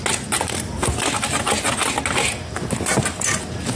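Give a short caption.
Irregular knocks and scrapes of a hand tool working fertilizer material.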